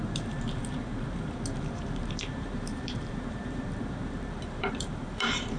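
A ceramic spoon scooping into pan-fried grouper with a crisp skin and a fried ginger and shallot topping: soft squishes and small crackles, then two sharper clicks near the end, the second the loudest.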